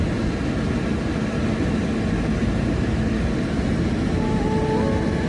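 Car engine and tyre rumble heard from inside the cabin while driving, a steady low noise.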